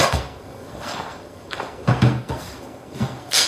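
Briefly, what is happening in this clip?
A few separate knocks and clatters of items being handled and a plastic-packaged stamp set being put down on a wooden table.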